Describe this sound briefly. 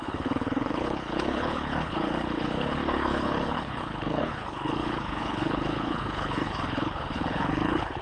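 KTM EXC-F 350 enduro motorcycle's single-cylinder four-stroke engine running under constantly changing throttle while riding, pitch rising and falling, with a few short knocks along the way.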